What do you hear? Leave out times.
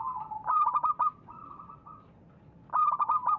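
Zebra doves (perkutut) cooing.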